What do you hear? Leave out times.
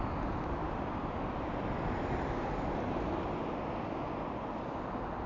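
City street traffic heard from a moving bicycle.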